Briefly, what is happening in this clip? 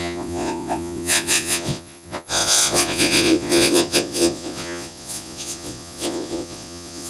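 A vertical milling machine's spindle motor starts and runs steadily with a strong whine, with three brief high, scratchy bursts that fit a drill bit cutting through a thin metal disc.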